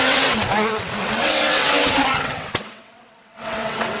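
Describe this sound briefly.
Rally car engine at high revs with the pitch dipping and climbing through gear changes as the car slides through a gravel corner, over the hiss of tyres on loose gravel.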